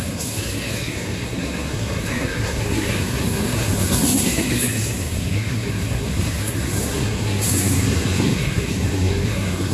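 Intermodal freight train passing close by: steel wheels of double-stack container cars and trailer-carrying cars rolling over the rails in a steady low rumble, a little louder about seven and a half seconds in.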